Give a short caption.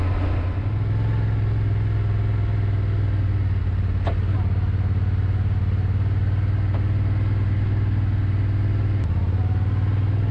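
Yamaha Ténéré 700's parallel-twin engine running under way.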